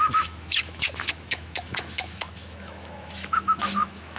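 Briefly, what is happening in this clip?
High-pitched whistling in fast trills of short pips, all at one steady pitch, with a few longer held notes and sharp clicks scattered between them.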